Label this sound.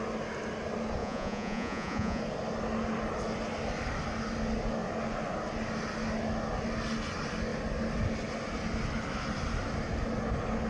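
heat gun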